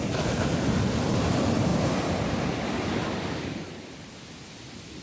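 Heavy ocean surf: a wave breaks and rushes in, its noise swelling for about three seconds, then easing to a quieter, steadier wash.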